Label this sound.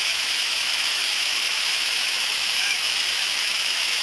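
hiss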